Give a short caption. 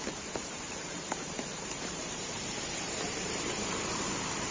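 Heavy rain falling on a flooded alley, a steady hiss, with footsteps sloshing through shallow floodwater.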